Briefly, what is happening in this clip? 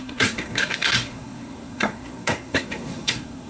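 Cordless screwdriver whirring in two short runs.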